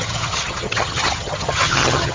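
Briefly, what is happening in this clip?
Sloshing and splashing through shallow marsh water and wet grass: footsteps wading and a cloth hand net being pushed through the water and reeds, with grass swishing, in an irregular stream of short rustles and splashes.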